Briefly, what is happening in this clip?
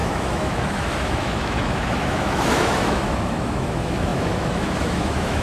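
Wind blowing over the microphone and choppy sea water washing, a steady rushing noise with a few louder surges.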